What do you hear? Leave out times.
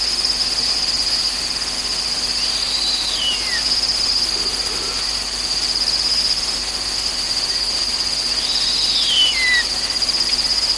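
Crickets trilling steadily in the night bush.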